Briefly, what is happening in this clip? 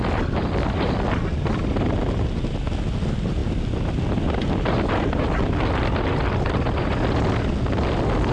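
Wind buffeting a GoPro camera's microphone on a mountain bike descending fast on asphalt.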